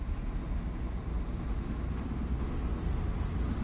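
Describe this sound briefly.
Inside a 2015 Nova Bus LFS under way.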